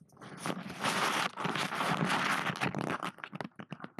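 Paper tissue rustling and scraping right against a headset microphone as it is wrapped over it as a makeshift pop and wind filter, loud and close, ending in a few sharp clicks of handling near the end.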